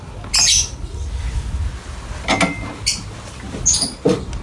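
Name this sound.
ratchet wrench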